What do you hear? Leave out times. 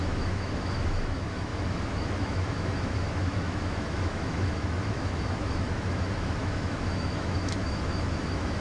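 Cockpit noise of a Beechcraft Premier 1A twin-turbofan business jet climbing after takeoff.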